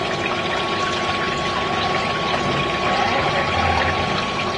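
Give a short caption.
Water pouring and running down the CNC enclosure's chip chute, washing metal chips out.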